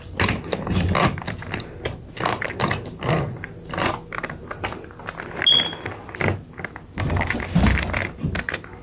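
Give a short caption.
Small toy engines and plastic track pieces being handled and pushed by hand, giving irregular light clicks and knocks.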